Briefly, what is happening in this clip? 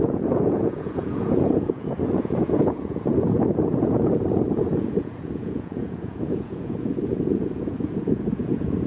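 Wind on a compact camera's built-in microphone: a low rumble that rises and falls in gusts.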